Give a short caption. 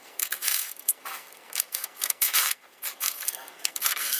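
Ratchet and socket on an extension backing out the 13 mm engine-mount bolts from the subframe: irregular metallic clicking, rattling and clinking in quick bursts.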